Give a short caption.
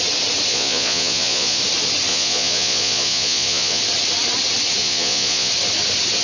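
Mini dal mill machine running steadily while it splits and dehusks pulses: an even, loud hiss with a faint steady hum underneath.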